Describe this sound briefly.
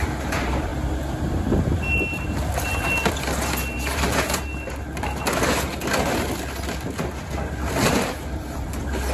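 Takeuchi TB290 excavator's diesel engine running as its bucket tears into a wooden garage roof, with wood shattering and metal roofing ripping in repeated cracks and crashes.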